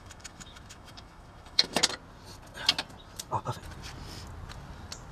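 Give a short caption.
Metal motorcycle drive chain clinking and rattling as it is handled and fed around the sprocket.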